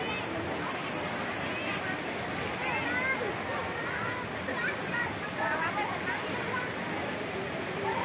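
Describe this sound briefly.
Many people talking and calling out at once over the steady rush of falling hot-spring water at a crowded bathing pool.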